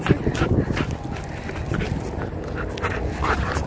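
Dog panting while playing tug-of-war with a leash, with a few short low vocal sounds in the first second and a brief rising whine near the end.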